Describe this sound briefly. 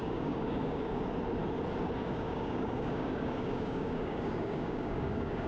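New York City subway trains running through an underground station: a steady rumble of wheels on rail with a held motor hum.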